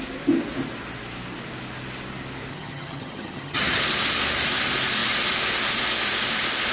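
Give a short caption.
Shower head spraying water onto tiled walls.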